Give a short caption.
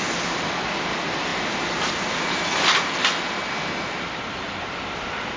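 Metro-North electric multiple-unit train pulling in at low speed.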